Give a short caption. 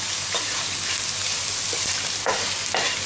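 Wooden spatula scraping and knocking against a non-stick frying pan as fried potatoes with bacon and egg are pushed out onto a plate, over a steady sizzle from the still-hot pan. Several sharp knocks.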